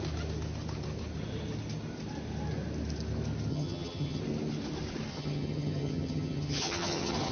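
Rock pigeons cooing in low, steady tones. About seven seconds in, a loud, brief clatter of wing flapping as the flock takes off.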